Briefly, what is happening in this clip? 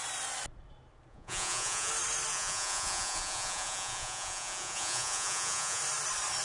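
Corded electric drill running against a wooden kitchen-cabinet board in two runs.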